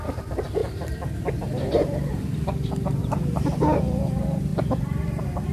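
Gamecock roosters clucking, with louder short calls about one and a half and three and a half seconds in, over a steady low rumble and scattered light ticks.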